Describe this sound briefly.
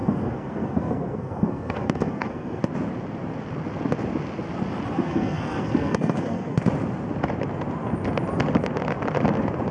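Aerial fireworks display going off: a steady stream of overlapping bangs and pops with no pause.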